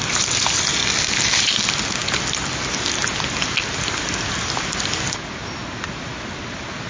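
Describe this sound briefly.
Bacon frying in a cast iron skillet, spitting with many sharp pops. After a short quieter stretch, whole tomatoes fry in the hot bacon fat with a steady sizzle that gets louder in steps.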